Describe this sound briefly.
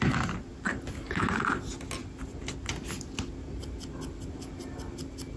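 Small metal paint tins, used as stands for miniature models, being handled, picked up and set down on a cutting mat: light clicks and scrapes.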